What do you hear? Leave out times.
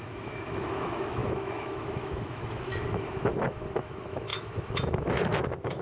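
Boeing 747 cargo jet's four turbofan engines roaring as it flies low overhead on landing approach.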